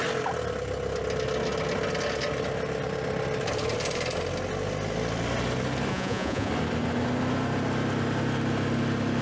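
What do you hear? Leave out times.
2005 Vermeer BC1000XL wood chipper's Cummins 3.3-litre four-cylinder turbo diesel running loudly.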